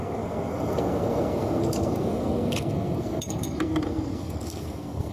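A steady low vehicle rumble, with several light metallic clinks of hand tools and sockets being handled.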